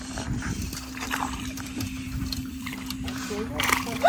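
A small dog whining briefly near the end over a faint steady hum, then a hooked bass splashing at the water's surface on the line just before the end.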